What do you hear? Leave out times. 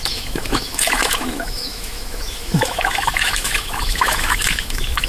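Hands groping and sloshing through shallow muddy water, with irregular splashes and drips as the mud is worked by hand.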